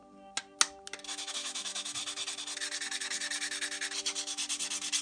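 A few sharp snips of side cutters on plastic sheet, then rapid back-and-forth sanding of the edges of a small white plastic box, about eight or nine strokes a second, stopping near the end.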